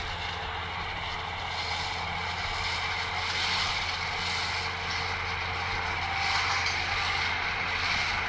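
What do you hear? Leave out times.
Tractor engine running steadily under load while its front and side disc mowers cut grass, a steady drone with a wide whirring hiss that grows louder as the machine approaches.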